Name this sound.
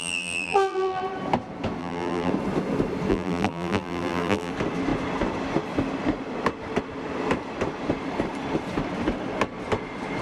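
train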